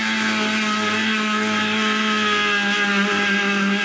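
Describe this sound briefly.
Ridgid JobMax cordless oscillating multi-tool running under load, its blade cutting a straight line through a board: a loud, steady buzz whose pitch wavers slightly as the blade is pushed along.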